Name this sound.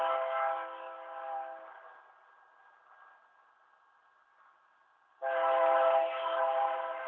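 train horn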